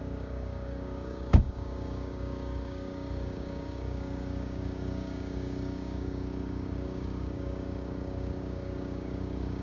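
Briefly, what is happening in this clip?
The 2015 Volkswagen Golf TDI's 2.0-litre four-cylinder turbo diesel idles steadily.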